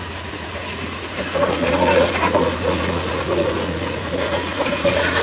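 Bandsaw running with a steady motor hum. From about one and a half seconds in, its blade cuts through a hardwood beam, and a single knock comes near the end.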